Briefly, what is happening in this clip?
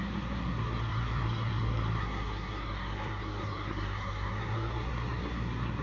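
Kubota M6040 SU tractor's four-cylinder diesel engine running steadily under load as it pulls a rotary tiller through flooded paddy mud, growing slightly fainter as it moves off.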